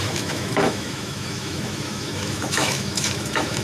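Silicone spatula stirring and scraping granulated sugar around a nonstick frying pan, the crystals rasping against the pan. There is one scrape about a second in and several close together near the end. The sugar is still grainy and only starting to melt for caramel.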